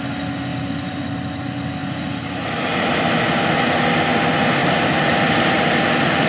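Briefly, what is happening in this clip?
Combine harvester and grain-cart tractor engines running steadily under load, with a few steady whining tones over the drone.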